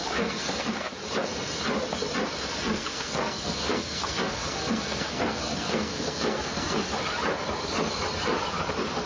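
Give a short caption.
BR Standard Class 9F 2-10-0 steam locomotive 92203 'Black Prince' working past under steam, its exhaust chuffing in a fast, even rhythm over a steady hiss of steam.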